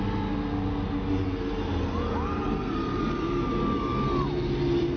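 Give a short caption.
A live rock band's distorted electric guitars, loud and noisy, with squealing feedback tones that bend up, hold and drop off several times over a thick, churning low end.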